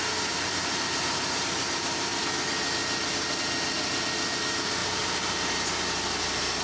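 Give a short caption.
Compact tractor engine running steadily at low speed as the tractor reverses slowly.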